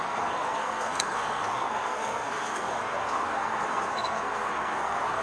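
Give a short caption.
Steady outdoor background noise.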